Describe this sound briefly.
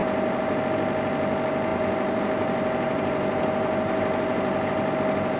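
Yanmar YB451 mini excavator's diesel engine running steadily as it holds and lowers a chained engine.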